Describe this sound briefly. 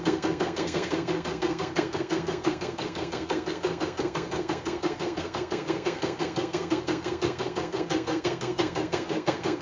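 CNY E900 portable embroidery machine stitching a design at speed: a rapid, even clatter of the needle bar and hoop drive.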